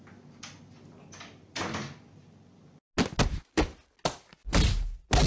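A softer knock about one and a half seconds in, then after a moment's silence a rapid run of loud thuds and whacks, about eight of them, the later ones deeper and longer.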